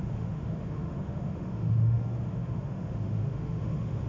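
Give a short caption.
Steady low background rumble.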